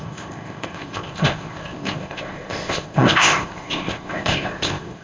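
Eating sounds: chewing and fingers working biryani rice on metal plates, a run of small clicks and smacks with a louder burst about three seconds in.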